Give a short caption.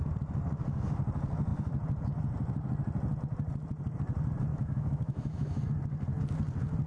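Honda Grom's single-cylinder 125 cc engine idling through a Yoshimura RS-2 full exhaust, a steady low rumble.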